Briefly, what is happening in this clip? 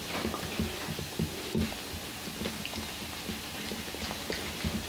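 Spatula stirring a thick ketchup and chili sauce glaze in a glass bowl.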